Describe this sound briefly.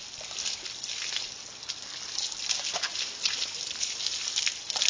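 Water from a garden hose spattering on a horse's legs and the puddled ground: an uneven, crackling hiss.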